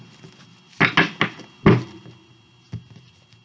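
Tarot cards being handled: a quick run of taps and knocks about a second in, then one louder knock, and a faint knock near the end.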